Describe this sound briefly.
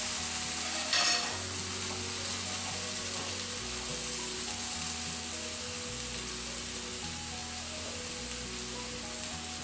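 Chopped onions and tomatoes sizzling as they fry in butter in a non-stick pan.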